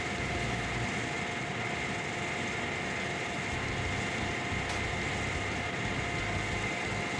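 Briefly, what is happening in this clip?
Doosan tracked excavator with a hydraulic tree-felling saw head running steadily: an even engine drone with a constant high whine over it.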